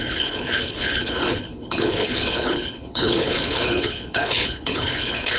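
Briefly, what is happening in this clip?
Dark-roasted coffee beans being stirred around a small cast iron skillet with a utensil, rattling and scraping against the pan in repeated strokes.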